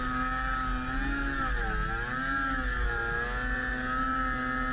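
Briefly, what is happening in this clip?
Snowmobile engine ticking over.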